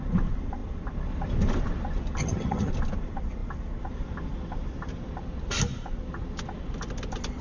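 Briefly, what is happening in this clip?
Scania truck's diesel engine running at low speed, a steady low rumble heard in the cab, with occasional knocks and rattles from the cab and trailer over the snowy road.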